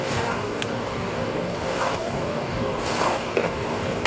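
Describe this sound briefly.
Water splashing and sloshing as a kayaker capsizes and rolls a sea kayak back up. There are several splashes.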